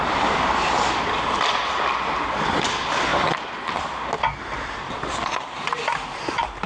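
Ice hockey play up close: skate blades scraping and carving the ice, then, from about three seconds in, a run of sharp clacks of sticks and puck.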